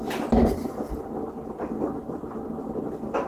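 Mango juice poured from a plastic blender jug into a small glass, with a single sharp knock about half a second in, the loudest sound here, as jug and glass handling ends.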